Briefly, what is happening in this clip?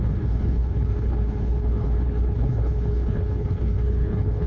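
Steady low road and engine rumble inside a passenger van cruising at highway speed.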